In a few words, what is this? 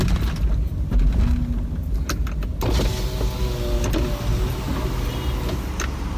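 power window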